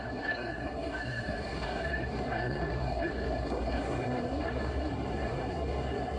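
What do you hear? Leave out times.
Bangladesh Railway diesel locomotive hauling the Banalata Express intercity train, pulling slowly into the station along the platform.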